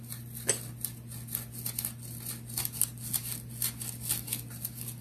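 Cold Steel Finn Wolf folding puukko's scandi-ground blade carving a stick of pallet wood: a quick run of short scraping shaving strokes, with a sharper click about two-thirds of a second in. A steady low hum runs underneath.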